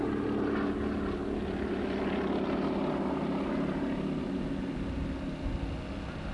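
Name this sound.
propeller aircraft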